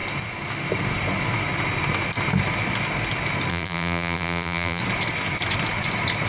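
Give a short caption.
Thin stream of tap water trickling from a faucet into a cupped hand, with many small wet clicks as a cat laps from the hand.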